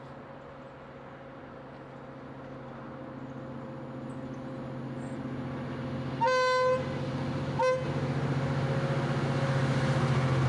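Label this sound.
freight train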